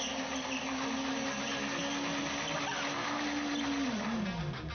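Sport motorcycle engine held at high, steady revs while the rear tyre spins in a smoky burnout. About four seconds in, the revs drop away.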